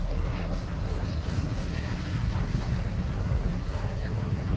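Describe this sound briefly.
Busy city pavement ambience: passers-by talking in several overlapping voices over a steady low rumble of traffic and wind.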